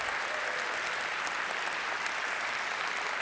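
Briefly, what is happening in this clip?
A large theatre audience applauding, a dense, steady ovation that neither builds nor fades.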